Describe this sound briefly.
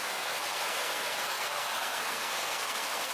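Steady outdoor background rush, an even hiss-like wash with no distinct events and a faint low hum beneath it.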